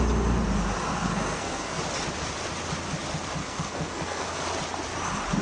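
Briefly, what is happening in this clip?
Sea water rushing and splashing along the hull of a sport-fishing boat, with wind buffeting the microphone.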